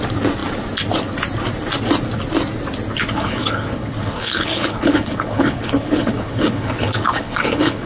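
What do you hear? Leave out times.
Kitchen utensils and metal dishes clinking and knocking.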